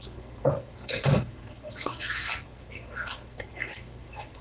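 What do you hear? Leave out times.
Soft rustling and rubbing of cotton fabric as a skirt waistband is turned and folded by hand close to the microphone, with scattered light clicks and taps.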